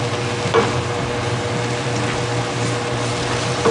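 Wooden spatula stirring a chicken and napa cabbage stir-fry in a nonstick wok, working in starch to thicken the sauce, over a steady low hum. Two short scrapes of the spatula, about a second in and near the end.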